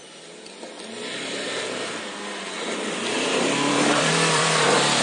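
Renault Duster AWD's diesel engine revving hard under load as the SUV climbs a loose dirt slope, getting steadily louder as it comes closer, with its tyres scrabbling and spraying dirt.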